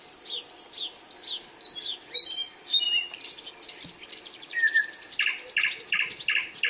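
Songbirds singing: quick runs of short down-slurred chirps, a few brief held whistles about two seconds in, and near the end a louder, evenly spaced series of about five notes.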